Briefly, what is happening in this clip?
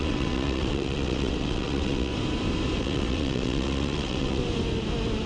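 Norma M20F sports-prototype racing engine heard from inside the open cockpit at speed.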